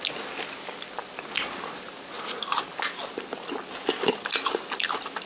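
A person chewing homemade french fries, with scattered small crunches and clicks. The fries are not fully crisp and have gone a little soft, so the crunch is light.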